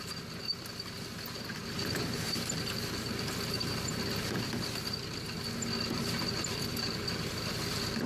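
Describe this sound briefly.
An engine running steadily with a thin high whine over it, broken by scattered sharp clicks and knocks.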